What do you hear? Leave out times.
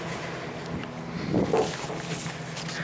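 Flattened cardboard boxes being handled and pulled from a pickup bed.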